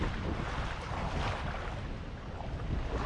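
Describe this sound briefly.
Shallow river water splashing and sloshing in irregular surges as a hooked fish thrashes at the surface and the angler wades, with wind rumbling on the microphone.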